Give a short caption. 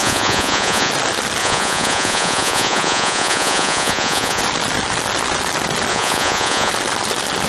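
Steady rain falling on a tarp tent roof: a dense, even hiss of drops with many small separate drop ticks.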